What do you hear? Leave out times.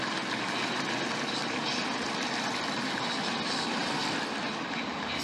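Steady engine and track noise of NASCAR Cup stock cars circulating at pace speed under caution.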